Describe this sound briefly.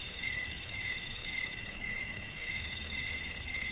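Night insect chorus, crickets among them.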